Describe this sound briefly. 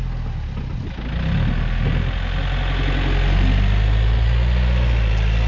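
Yanmar EF514T tractor's diesel engine running steadily while the tractor pushes soil.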